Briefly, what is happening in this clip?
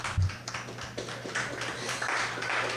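Sparse applause from a small audience.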